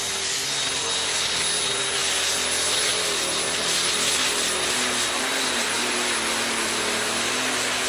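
Super Stock pulling tractor's turbocharged diesel engine running flat out as it drags the weight-transfer sled, with a steady high-pitched whine held over the engine noise.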